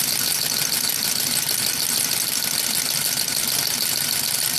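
Small model Stirling engine, fired by an alcohol burner, running with a fast, even mechanical clatter while its fuel is nearly spent.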